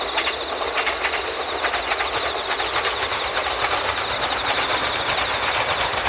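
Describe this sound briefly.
485 series electric train approaching along the line.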